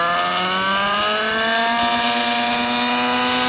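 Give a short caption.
RC model helicopter spooling up.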